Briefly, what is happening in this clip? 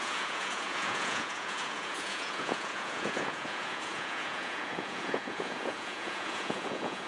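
Freight train of covered hoppers and tank cars rolling past: steady rumble and hiss of steel wheels on rail.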